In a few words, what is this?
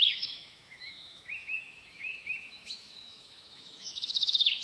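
songbird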